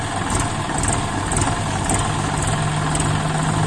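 John Deere tractor's diesel engine running steadily at idle while its tipping trolley is raised. About two seconds in, a steady low hum joins the engine sound.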